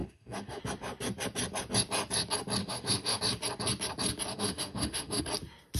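A metal coin scraping the latex coating off a scratch-off lottery ticket in rapid, even back-and-forth strokes, several a second, stopping just before the end.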